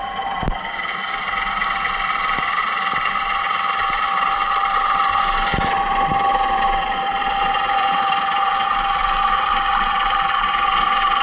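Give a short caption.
Underwater ambience picked up through a camera's waterproof housing during a dive: a steady hiss with a few scattered knocks.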